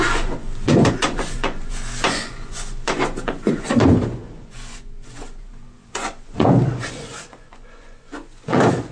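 A string of irregular knocks and thuds, like wooden doors or furniture being handled, the heaviest about four, six and a half and eight and a half seconds in. Faint low tones linger underneath and fade away.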